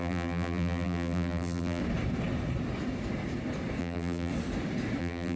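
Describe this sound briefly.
Intermodal freight train of pocket wagons loaded with lorry trailers rolling past: a steady rumble of wheels on rail, with clusters of sharp clicks as the wheels cross rail joints.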